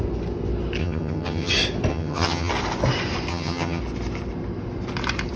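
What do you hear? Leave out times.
Light kitchen handling noises.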